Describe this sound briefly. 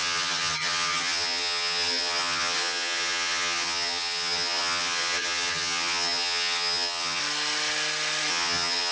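Corded angle grinder cutting into the solid French oak end of a water-wheel axle-tree.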